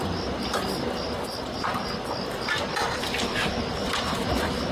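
A run of short sharp knocks from a stepladder as a man climbs down its rungs, over crickets chirping in an even pulse, about five a second.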